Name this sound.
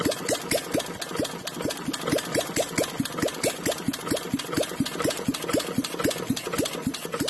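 engine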